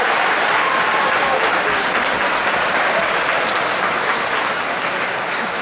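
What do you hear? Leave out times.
Audience applauding.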